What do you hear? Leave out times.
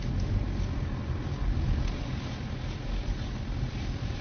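Car cabin road noise while driving.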